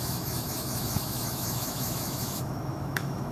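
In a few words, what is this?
aerosol spray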